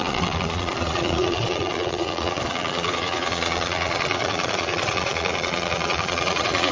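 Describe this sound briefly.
Gauge 1 electric model tram engine running along the track under power: a steady mechanical running noise of its motor and wheels on the rails.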